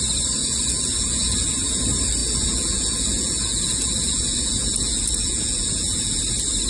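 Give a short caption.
Steady chorus of night insects singing in the grass, a continuous high trilling. A few short clicks are scattered through it.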